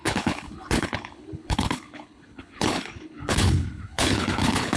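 Irregular gunfire from blank-firing rifles: sharp single shots roughly a second apart, with a quicker run of several shots near the end.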